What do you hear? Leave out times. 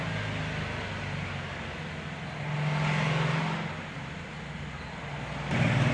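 Old vehicle engines running, idling and revving, their pitch rising and falling.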